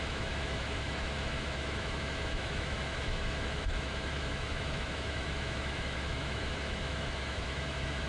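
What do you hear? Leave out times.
Helicopter in flight, heard from inside the cabin: a steady, unbroken engine and rotor noise with a constant low drone and several steady hum tones.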